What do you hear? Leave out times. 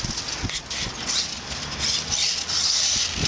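HPI Savage Flux brushless electric RC monster truck running on 6S LiPo batteries across grass. Its high motor whine swells and fades repeatedly as the throttle comes on and off.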